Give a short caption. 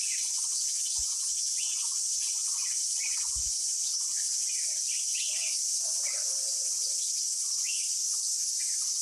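Forest ambience: a steady, high-pitched chorus of crickets.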